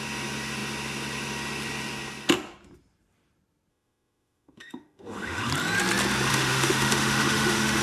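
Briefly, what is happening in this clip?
Kenwood Cooking Chef stand mixer's motor whirring as its balloon whisk beats almond cream.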